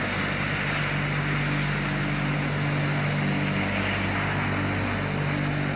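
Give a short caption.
Antonov An-22's four turboprop engines with contra-rotating propellers running as the aircraft rolls on a dirt strip: a loud, steady propeller drone of low tones over a rushing hiss.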